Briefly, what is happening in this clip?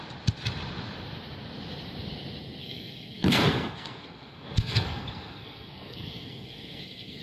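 Aerial fireworks at close range.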